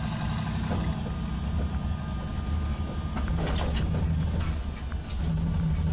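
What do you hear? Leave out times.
Truck engine driving through a parking structure. The engine note rises and falls in several long swells.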